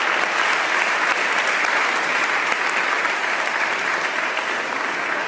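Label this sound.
applause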